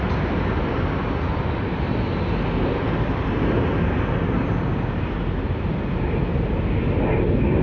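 Steady road and engine noise of a car driving along city streets, growing a little louder near the end.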